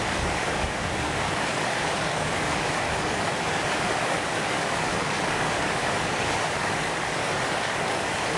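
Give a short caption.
Heavy, steady rain pouring onto the leaves of a pomegranate tree.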